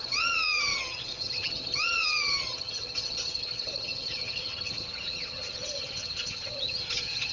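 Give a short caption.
Film soundtrack ambience: a steady high-pitched chirring drone and scattered light clicks.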